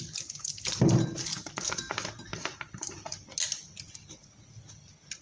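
Plastic spice jar being handled and its screw cap twisted off: a run of small clicks and scrapes, with one louder thump about half a second in, then fading to quiet handling.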